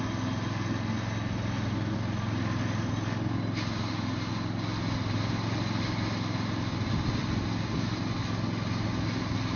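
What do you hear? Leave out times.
Small single-cylinder engine of a two-stage snowblower running steadily.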